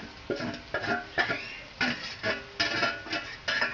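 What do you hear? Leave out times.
A steel spoon scraping and tapping irregularly against a steel plate and bowl as ground peanuts are tipped into a kadhai, over the faint sizzle of capsicum frying in oil.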